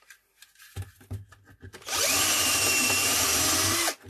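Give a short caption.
Power drill running in four short bursts.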